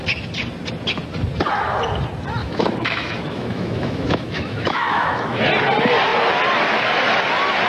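Tennis racquets striking the ball in a rally: a series of sharp hits, about a second or more apart. About four and a half seconds in, crowd applause and cheering take over and grow louder.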